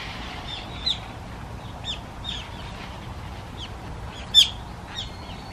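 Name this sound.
bird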